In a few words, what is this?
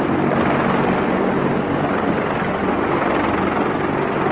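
helicopter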